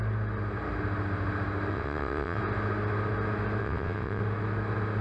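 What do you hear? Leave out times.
A drone's electric motors and propellers running with a steady hum, picked up by its onboard camera.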